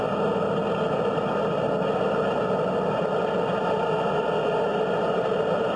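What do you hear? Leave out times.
Steady engine and road noise of a moving car pacing the train, with no clear rhythm.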